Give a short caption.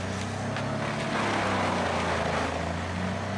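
Fendt 936 tractor driving a wood chipper as it shreds tree trunks and branches. After a steady start.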